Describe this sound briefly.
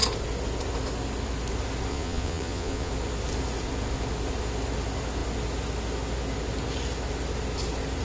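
Steady hum and hiss of a running fan.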